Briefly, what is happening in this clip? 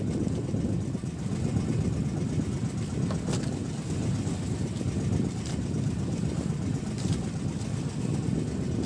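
Strong wind buffeting the microphone: a loud, steady, gusting rumble, with a few faint clicks.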